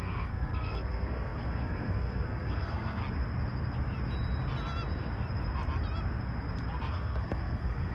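A flock of American flamingos flying overhead, giving scattered short goose-like honks about once a second, over a steady low rumble.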